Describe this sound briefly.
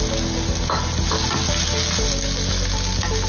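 Sliced onions and garlic sizzling in hot oil in a nonstick pan. A wooden spoon stirs them, with small scrapes and taps against the pan scattered throughout.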